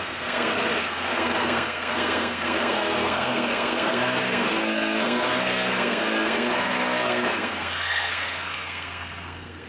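Electric power drill running, its motor pitch rising and falling under load, dying away about seven and a half seconds in. A sharp click near the end.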